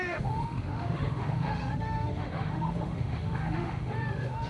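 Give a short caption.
Siren wailing.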